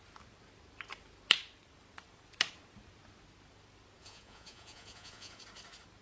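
Alcohol marker nib scratching on paper in quick back-and-forth strokes during the second half. Before that come several sharp plastic clicks from handling the marker, two of them much louder, a little over a second apart.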